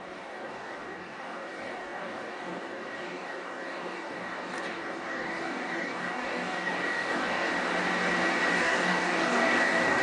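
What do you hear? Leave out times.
Yellow on-track rail maintenance machine approaching along the line.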